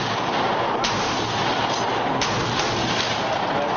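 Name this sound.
gunshot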